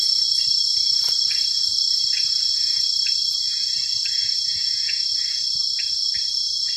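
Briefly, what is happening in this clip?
Night-time insect chorus: crickets shrilling in a steady, high, unbroken drone.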